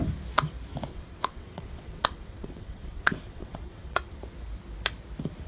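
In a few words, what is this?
clicks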